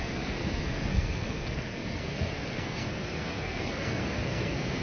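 Steady surf of sea waves breaking on the shore, with wind rumbling on the microphone.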